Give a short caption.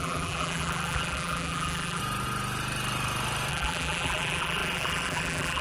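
Engine of an 8-horsepower Iseki walk-behind tiller running steadily while its bed-forming attachment works the soil.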